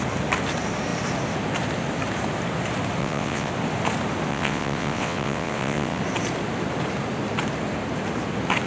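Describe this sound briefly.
Steady rush of the Yellowstone River running fast over rocks, with a few scattered footsteps on a dirt trail.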